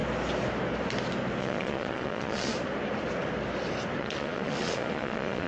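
Sheet of coloured paper being folded and creased flat on a table, with a few faint rustles and taps over a steady background hiss.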